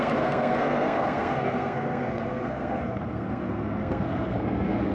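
A field of USRA stock cars racing in a pack, their V8 engines running together in a loud, steady drone that eases slightly midway and builds again near the end.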